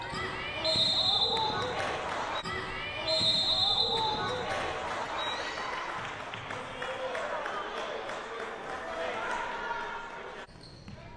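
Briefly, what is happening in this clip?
Sound of a basketball game in an echoing gymnasium: the ball bouncing on the hardwood floor under a steady mix of spectators' and players' voices.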